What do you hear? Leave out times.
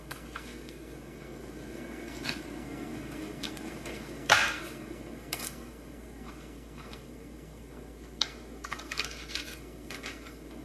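Scattered clinks and scrapes of a metal spoon working in a small wooden bowl.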